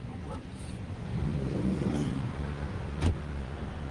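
Audi A3's engine idling with a steady low rumble, with a single thump about three seconds in.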